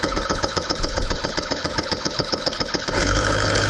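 Classic Army M133 electric airsoft microgun firing, a rapid, even mechanical pulsing of the motor-driven rotating barrels, which turns into a steadier, slightly louder hum about three seconds in.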